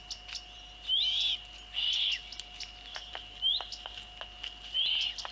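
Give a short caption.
Eurasian eagle-owl chick begging at the nest.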